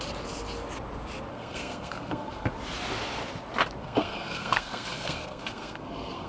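Steady background noise with a few short clicks and knocks in the middle, about four of them in under three seconds, and a light scrape.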